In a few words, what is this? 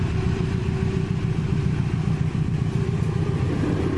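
train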